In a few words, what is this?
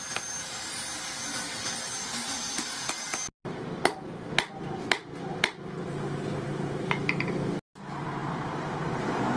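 forge blower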